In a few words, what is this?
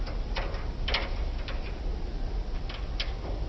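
parrot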